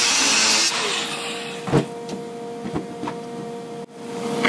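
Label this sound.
angle grinder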